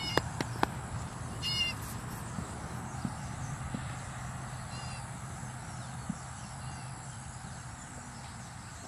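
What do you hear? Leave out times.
A few brief, high-pitched animal calls over a faint outdoor background.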